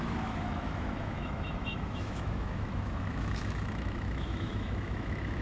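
Steady roadside traffic noise, vehicles running past, with two short runs of high beeps partway through.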